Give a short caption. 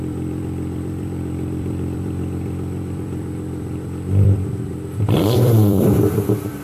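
Dodge Challenger exhaust through an X-pipe, Pypes Violator mid muffler and straight pipes to black dual tips, idling with a deep tone.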